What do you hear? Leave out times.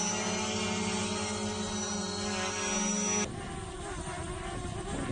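A large camera drone, apparently the Xiaomi Fimi X8, hovers close by with a steady, many-toned propeller whine.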